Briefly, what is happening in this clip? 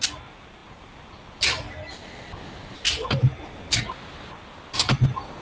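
About ten sharp clicks at a computer, some single and some in quick runs of two or three, made while setting up a screen share, over faint room noise.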